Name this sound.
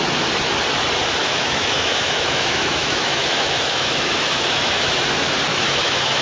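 pressure washer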